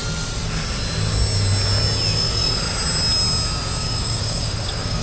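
Electric RC foam biplane in flight: the thin, high whine of its AXI 400-size brushless motor and 9x6 slow-fly propeller, over a steady low rumble.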